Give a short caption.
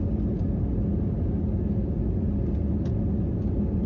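Inside a jet airliner's cabin during the takeoff roll: the engines at takeoff thrust give a loud, steady rumble with a steady hum, along with the rumble of the wheels on the runway.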